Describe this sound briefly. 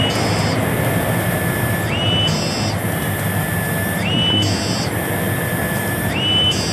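A repeating whistled animal call from the surrounding forest.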